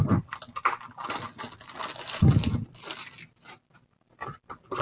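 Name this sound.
shrink wrap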